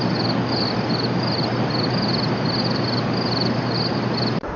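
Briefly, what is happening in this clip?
A katydid calling.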